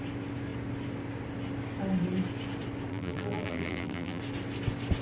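A flat paintbrush rubbing poster colour across paper in repeated strokes, over a steady low hum, with a small knock about five seconds in.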